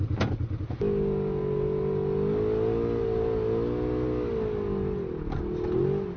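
Polaris RZR side-by-side's engine pulling the machine along under throttle. About a second in, the low pulsing gives way to a steady engine note that wavers slightly, then dips and rises again near the end.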